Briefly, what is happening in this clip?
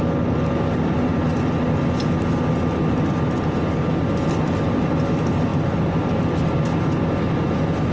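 Steady jet engine and airflow noise inside the cabin of an Airbus A321 climbing after takeoff, with a constant hum under the noise.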